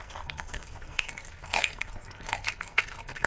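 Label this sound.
dog eating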